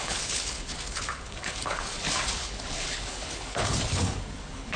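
Large sheets of paper and card being lifted and leafed through on a stack, rustling and flapping, with a louder handling burst and knock about three and a half seconds in.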